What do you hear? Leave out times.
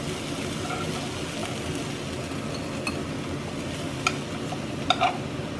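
Egg mixture for an omelette sizzling in a frying pan as it is stirred, with a few light clicks of a utensil against the pan.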